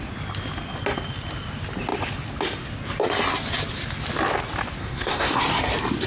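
Light clicks and knocks of a steel ladle against a steel bowl of curry gravy, followed about halfway through by the rustling and creaking of foam takeaway food boxes being handled.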